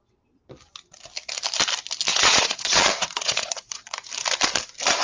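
Foil wrapper of a baseball card pack crinkling and tearing as it is pulled open by hand, starting about a second in and loudest around the middle.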